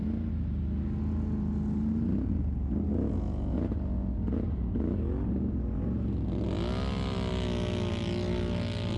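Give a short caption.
Can-Am ATV engine running on a trail ride, its pitch rising and falling as the throttle is worked.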